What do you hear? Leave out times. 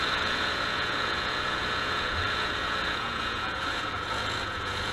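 Go-kart engine running on a lap, its pitch repeatedly rising as the kart accelerates and falling as it slows for corners, heard from a camera mounted on the kart.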